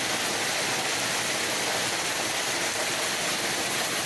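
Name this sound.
rain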